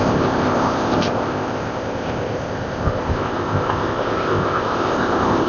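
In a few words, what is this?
surf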